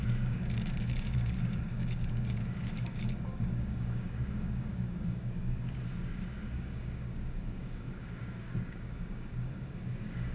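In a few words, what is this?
car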